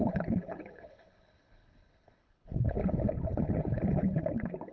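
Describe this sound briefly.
A diver's exhaled breath bubbling out of the breathing regulator underwater, close to the microphone.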